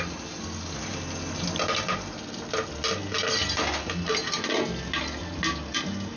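Popcorn kernels popping in hot oil in a lidded pan: sharp, irregular pops, about two a second, over a steady sizzle of the oil.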